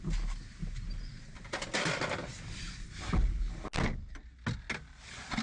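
Sharp knocks and clunks of hard plastic dashboard trim being handled in a car's cabin: a handful of separate knocks, the loudest about four seconds in, with rustling between.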